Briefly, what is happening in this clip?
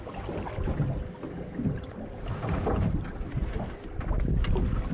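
Wind buffeting the microphone in gusts, with sea water lapping against a small boat's hull.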